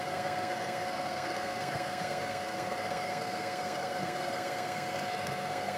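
Bridgeport milling machine's spindle running at speed with a steady whine. It is switched off just before the end, and the whine falls in pitch as the spindle spins down.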